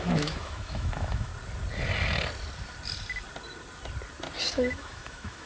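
Hippos at the water's edge giving two short low grunts, one near the start and one near the end, with a breathy snort in between; quiet.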